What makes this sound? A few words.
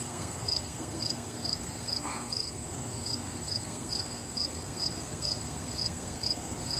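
cricket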